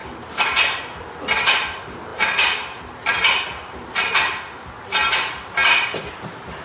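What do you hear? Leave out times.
Loaded barbell clinking as its iron weight plates rattle on the sleeves with each lifting rep.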